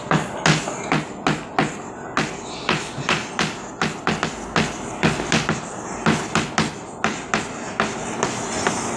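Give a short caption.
Chalk writing on a blackboard.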